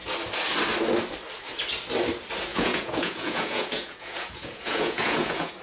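Large styrofoam packing tier scraping and squeaking against the foam and cardboard of its box as it is worked up and lifted out, in irregular rubbing bursts.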